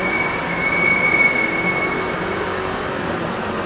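Tiny 1.35 cm3 four-stroke spark-ignition engine of a gauge 1 model diesel shunter running steadily as the locomotive travels along the track. A high whine sits over the engine sound and fades after about two seconds.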